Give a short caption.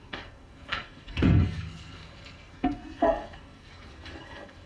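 A heavy plant pot being handled and shifted on the floor: scattered knocks, bumps and scrapes.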